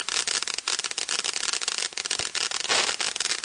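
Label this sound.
firework fountain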